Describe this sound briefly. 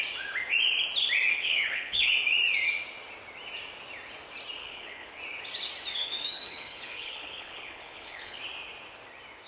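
Birds chirping and singing, a run of quick rising and falling calls over a steady hiss.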